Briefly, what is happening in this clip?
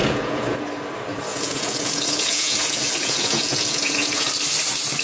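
Chicken nuggets frying in hot oil in a nonstick pan.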